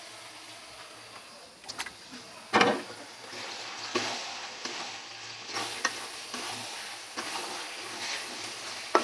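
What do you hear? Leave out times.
Chicken pieces sizzling in hot oil and spice paste in a karahi while a metal spatula stirs and scrapes them, the stage of frying the meat in the masala.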